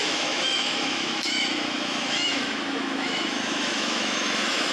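Outdoor ambience: a steady hiss with short, high chirps repeating about once a second, and one sharp click about one and a half seconds in.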